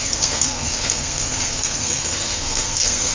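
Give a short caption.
Fresh corn batter frying on a non-stick pan in mustard oil and butter: a steady sizzle with scattered small crackles.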